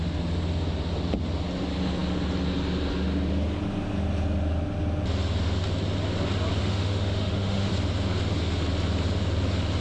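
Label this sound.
outboard motor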